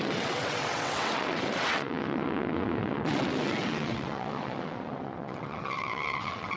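Rocket car's rocket motor firing on a test run: a loud, steady rushing noise that drops off briefly about two seconds in and then resumes. A steady whistling tone joins near the end.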